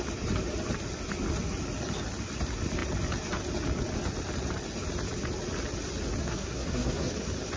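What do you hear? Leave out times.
Steam-hauled passenger train behind an LMS Black 5 locomotive on the move: a steady, loud rumble of wheels and running gear on the track.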